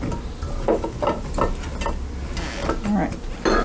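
Baby carrots tumbling from a glass measuring cup into a square Copper Chef pan of cut potatoes, a scatter of light knocks and clatters, with a louder cluster of knocks near the end.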